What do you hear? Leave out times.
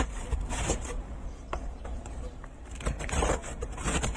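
Shaved ice in a plastic tub being scraped, cut and pressed with a metal bench scraper.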